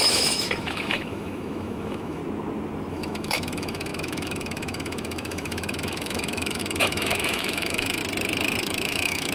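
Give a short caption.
A saltwater fishing reel being cranked.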